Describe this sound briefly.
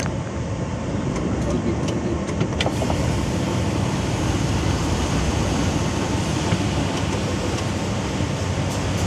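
Steady low rumble of the engine and running noise inside a Mercedes-Benz truck cab.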